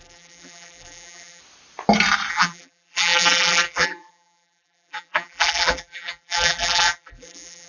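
A poker raking glowing embers and ash in the firebox of a masonry wood-fired stove, in several short scraping strokes, the loudest about three and a half seconds in.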